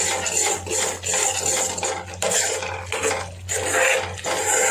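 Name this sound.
ladle stirring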